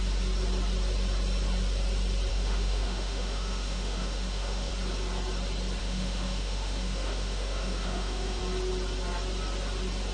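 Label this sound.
CNC lathe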